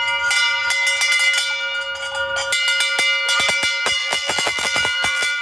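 A boat's brass bell rung by hand, struck over and over in quick succession so its ringing runs on between strikes. The strikes come faster in the second half and stop shortly before the end.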